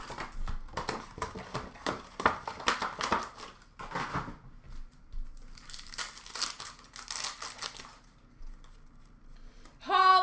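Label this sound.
card pack wrapper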